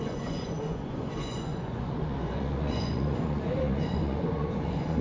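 Running noise inside a moving Class 150 diesel multiple unit: a steady rumble of the underfloor diesel engine and wheels on rail, with high-pitched wheel squeal coming and going. A low throbbing hum from the engine sets in about two seconds in.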